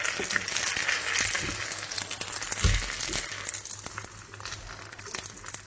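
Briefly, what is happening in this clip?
Caramel and oil sizzling and crackling in a frying pan around apple spring rolls (turon), with a few clicks and knocks of tongs against the pan.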